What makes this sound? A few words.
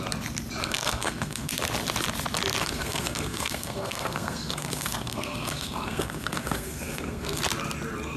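plastic bag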